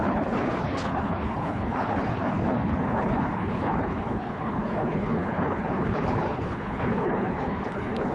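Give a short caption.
Steady road traffic noise, with a few faint sharp ticks now and then.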